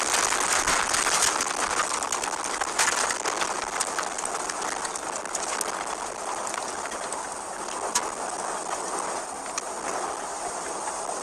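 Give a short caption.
Violent tornado passing directly over a house: a loud, steady rush of wind like a passing train.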